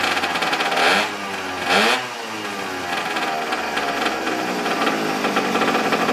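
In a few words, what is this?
motorcycle engine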